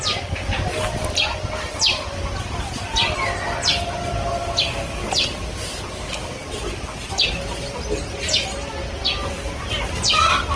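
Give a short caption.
Small birds chirping.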